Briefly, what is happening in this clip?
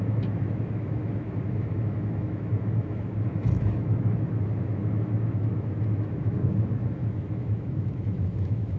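Steady low drone of a moving car heard from inside its cabin: engine and tyre noise at cruising speed, with a few faint ticks.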